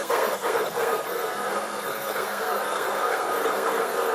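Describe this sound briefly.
Metal lathe turning a rough steel bar in a four-jaw chuck, with the tool cutting into the spinning bar.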